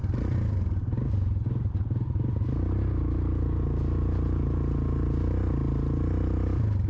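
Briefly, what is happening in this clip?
Motorcycle engine running under way, loud and steady, its note shifting a few times as the throttle changes.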